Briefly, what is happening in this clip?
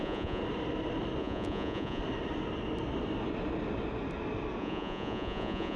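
New York City subway train running past on the far track of an underground station.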